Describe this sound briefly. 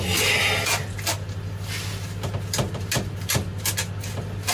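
Irregular clinks and taps of a utensil working in a stainless steel bowl of boiled azuki beans.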